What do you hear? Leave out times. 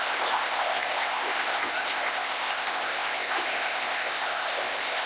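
Steady running water, like a flowing stream, with a smooth even rush.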